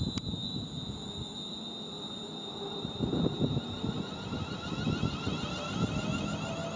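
London Northwestern Railway Class 350 Desiro electric multiple unit at the platform, its electrical equipment giving a steady high whine. Near the end a fainter whine rises slowly in pitch as its traction equipment starts up to pull away. Wind rumbles on the microphone throughout.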